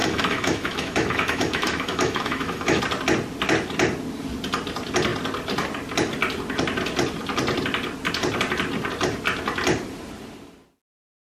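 Fast, continuous typing on a Vissles V84 mechanical keyboard, a dense run of keystrokes with a muted "thok" rather than a sharp clack. It fades out about ten and a half seconds in.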